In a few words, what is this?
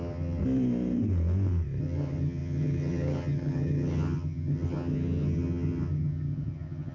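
motorcycle engine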